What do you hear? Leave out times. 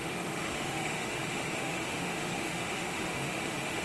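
Giddings & Lewis 84 CNC vertical turning lathe running under power: a steady machine drone with a constant hum and a high whine.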